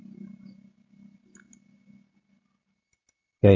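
A few faint computer keyboard key clicks in two pairs as text is typed, in an otherwise quiet room.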